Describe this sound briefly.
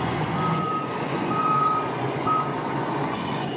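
Diesel engine of a 2003 Mack RD688S tandem-axle dump truck running steadily.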